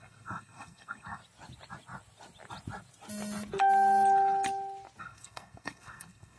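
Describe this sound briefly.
Horse's hooves beating steadily on arena sand.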